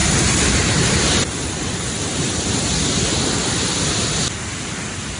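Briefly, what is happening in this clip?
Ocean surf breaking and washing up a sandy beach, with wind buffeting the microphone. The level jumps abruptly a few times.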